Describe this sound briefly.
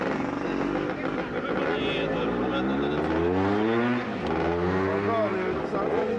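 Several vintage racing motorcycle engines revving up and down at once, their pitch rising and falling over and over in overlapping sweeps.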